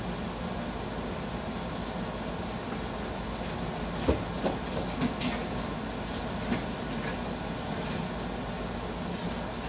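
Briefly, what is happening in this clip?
Steady background hum with about a dozen scattered clinks and knocks of dishes and utensils being handled during kitchen prep.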